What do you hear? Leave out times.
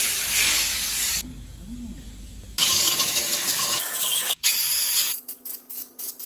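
Compressed-air blow gun blowing off an engine block in three long hissing blasts.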